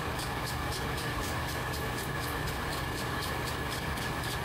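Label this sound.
ink blending tool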